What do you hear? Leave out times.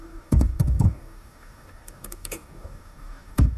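Computer keyboard keystrokes and mouse clicks, irregular, some with a low thump carried through the desk.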